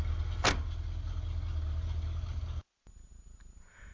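Chevy truck engine idling with a steady low rumble while warming up after a cold start, with one sharp click about two-thirds of a second in. Near the end the rumble cuts off abruptly and only a much fainter low, even pulsing remains.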